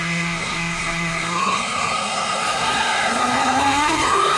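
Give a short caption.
Brushless motors and propellers of a 5-inch FPV quadcopter whining, heard from its onboard camera: a steady hum at low throttle.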